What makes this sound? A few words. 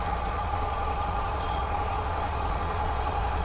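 diesel engine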